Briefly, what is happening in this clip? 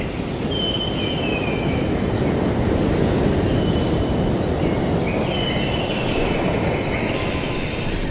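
Outdoor ambience.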